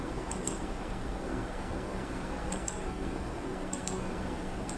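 Computer mouse clicking quietly, the clicks coming in quick pairs about four times over a few seconds, over faint room hiss.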